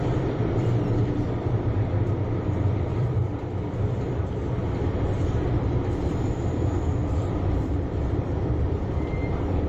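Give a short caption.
Hong Kong MTR Island Line M-Train (first-generation Metro-Cammell electric multiple unit) heard from inside the car while running through a tunnel.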